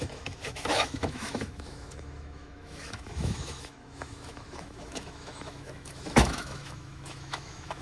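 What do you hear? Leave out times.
Handling sounds around a Ford Focus hatchback: rustles and light knocks over a steady low hum.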